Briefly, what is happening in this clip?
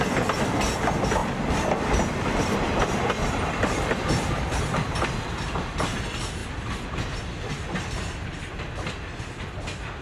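Freight cars of a passing freight train rolling by: a steady rumble of steel wheels on the rails with rapid clicking.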